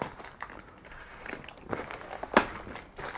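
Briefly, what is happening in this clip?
Plastic parcel wrapping crinkling and rustling as it is worked and cut open with a knife.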